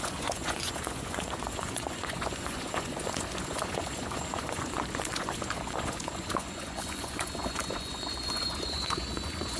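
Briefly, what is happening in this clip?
Large pot of meat and broth at a rolling boil over an open wood fire: a dense, steady bubbling dotted with small pops.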